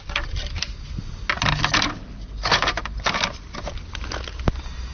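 Picture frames, some holding glass panes, clattering and knocking against each other as they are gathered up and stacked by hand, a string of irregular clicks and rattles with a sharp click near the end.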